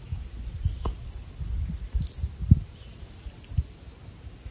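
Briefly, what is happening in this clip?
Steady high-pitched insect drone over an uneven low rumble, with a few faint clicks scattered through.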